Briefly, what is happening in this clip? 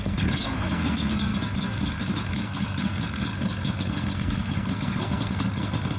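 Yamaha Banshee 350's parallel-twin two-stroke engine, breathing through Toomey dual exhausts and pod filters, idling with a fast, rattly pulse while it warms up after a cold start.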